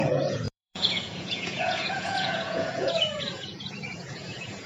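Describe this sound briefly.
A bird calling in the background.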